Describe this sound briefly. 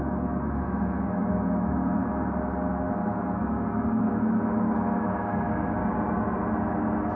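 Several large gongs ringing together in a long, dense wash of overlapping tones, the low notes pulsing as they sustain.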